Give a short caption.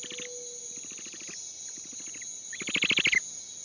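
Rainforest ambience.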